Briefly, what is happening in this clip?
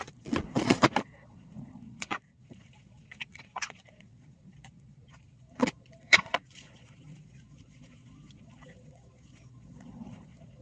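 Makeup products and their containers being handled.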